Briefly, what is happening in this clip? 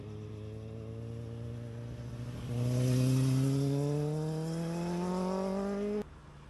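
Motorcycle engines passing through tight hairpin bends, their pitch rising and falling as the riders shift and accelerate.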